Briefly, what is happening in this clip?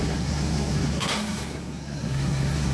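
Yanmar V1075A compact excavator's four-cylinder diesel engine running steadily while the boom and bucket are worked.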